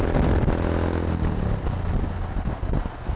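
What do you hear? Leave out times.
Honda Grom's small single-cylinder engine running under way, with wind rush on the microphone and the pitch shifting with the throttle.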